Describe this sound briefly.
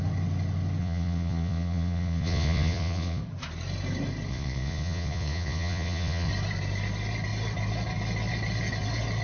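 1950 Ford F-1 pickup's engine idling steadily.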